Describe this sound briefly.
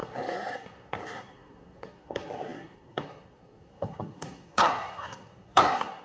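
Kitchen knife scraping and tapping minced shrimp off a plastic cutting board into a bowl: a string of irregular knocks and short scrapes.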